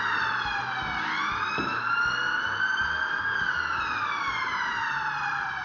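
Emergency-vehicle siren wailing, its pitch sweeping slowly up and down: it bottoms out about a second in, climbs for about two seconds, then falls again near the end.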